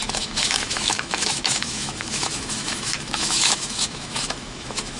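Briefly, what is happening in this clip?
Paper crinkling and rustling with many small clicks and taps as a folded paper tri-hexaflexagon is handled and creased by hand.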